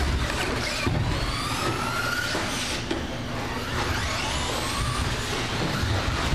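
Electric motors of radio-controlled short-course racing trucks whining, rising and falling in pitch as they speed up and slow down, over tyre noise, with a couple of brief knocks.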